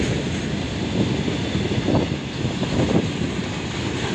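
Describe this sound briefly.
Empty freight flat wagons rolling past, their wheels clattering steadily over the rail joints in a continuous rumble.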